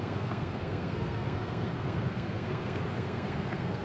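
Steady low rumble of outdoor background noise, with a few faint, very short high tones.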